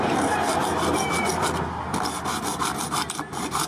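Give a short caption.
A thin saw blade sawing through the wall of a clear plastic cup in quick, even back-and-forth rasping strokes.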